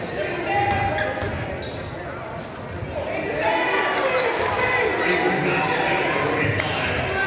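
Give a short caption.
Live basketball game in a gymnasium: players and spectators calling and shouting over one another in a reverberant hall, with a basketball bouncing on the hardwood court.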